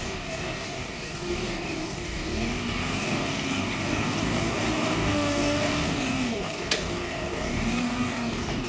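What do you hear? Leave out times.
JCB backhoe loader's diesel engine running, its pitch rising and falling as it works the front loader bucket through soil, with a few sharp knocks.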